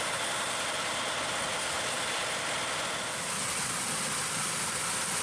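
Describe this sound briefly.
Diesel engine of harvest machinery running steadily at a constant speed, with a steady hum of fixed tones.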